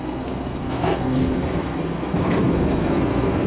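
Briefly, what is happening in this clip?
Ride noise inside a moving 1992 Flxible Metro bus, with its Cummins L10 diesel and Voith transmission running steadily under road noise and rattles.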